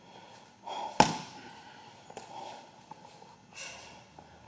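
A gloved punch landing once on a hanging heavy bag, about a second in, a short sharp smack. Otherwise only faint room noise.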